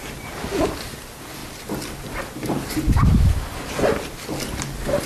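Machine tap turned by hand in a T-handle tap wrench, cutting an M12 thread into a fairly soft metal mill adaptor: irregular short squeaks and clicks as the tap cuts, with a low thump a little past halfway.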